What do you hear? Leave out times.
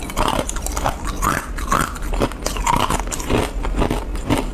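Chunks of hard ice being bitten and chewed.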